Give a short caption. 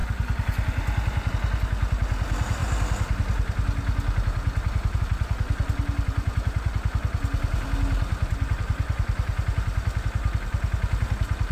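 Small motorcycle engine idling close by, a steady rapid putter.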